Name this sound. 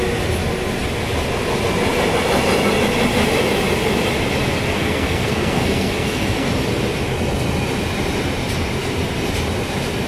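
freight train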